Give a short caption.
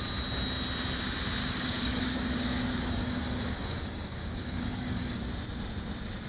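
Low, steady rumble of wind on a small onboard camera's microphone, with a faint steady high whine and a low hum that comes and goes.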